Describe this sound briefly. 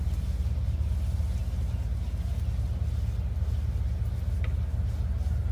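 A steady low rumble runs throughout.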